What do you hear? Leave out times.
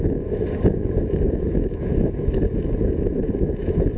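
Wind noise on a bicycle-mounted action camera's microphone while riding at speed: a steady, loud, low rumble.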